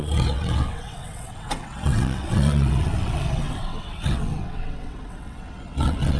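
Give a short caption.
Mitsubishi NL Pajero's 2.8-litre turbo-diesel revving in repeated surges while crawling up a rutted rocky climb under load, with a high whistle rising and falling with the revs. A few sharp knocks come between the surges.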